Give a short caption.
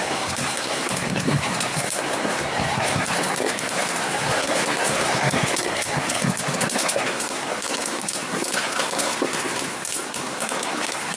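Small fire of dry twigs crackling, with many sharp pops over a steady outdoor hiss.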